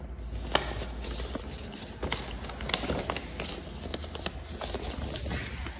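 A sheet of printed paper rustling and crinkling as it is handled, with irregular sharp clicks and crackles.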